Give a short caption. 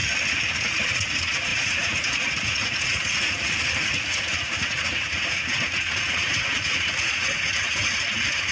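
John Deere 5210 tractor's diesel engine running under load while its rotavator churns dry soil, a steady dense noise that fades slowly as the tractor pulls away.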